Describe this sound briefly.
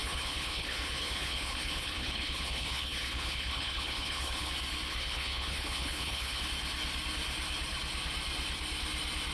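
Horizontal band sawmill running steadily: an unbroken low drone with a steady high tone above it.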